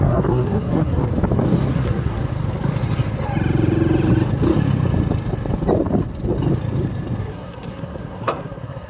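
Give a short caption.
Motorcycle riding along a rough road, engine running under steady road and wind noise.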